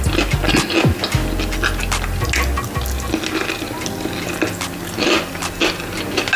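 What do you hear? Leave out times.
Eating utensils clinking and scraping against a plate in short, irregular clicks.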